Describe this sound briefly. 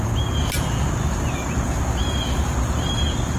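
Insects singing outdoors.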